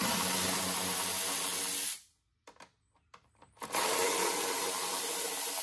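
Cordless power tool with a small socket running in two bursts of about two seconds each at a steady pitch, backing out the 7 mm screws that hold a wheel-well splash shield.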